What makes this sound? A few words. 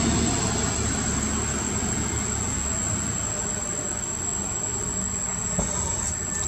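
insect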